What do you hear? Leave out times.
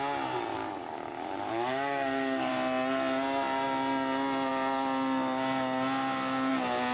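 The 52cc two-stroke chainsaw engine (GL5200M) of a large radio-controlled model plane runs steadily in flight, a continuous buzz.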